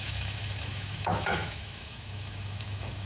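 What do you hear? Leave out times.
Onion and ginger frying in olive oil in a pan: a steady sizzle, with the utensil stirring them clicking and scraping against the pan at irregular moments.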